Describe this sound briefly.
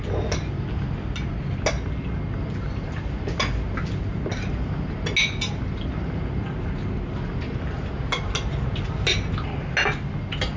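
Metal spoons and forks clinking and scraping on porcelain plates and bowls during a meal: irregular short clinks throughout, over a steady low hum.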